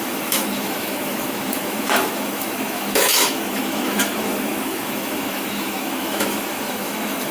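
A perforated metal spoon knocking and scraping against the metal pan while stirring a fish curry. There are a few separate clinks, the loudest about three seconds in, over steady background noise.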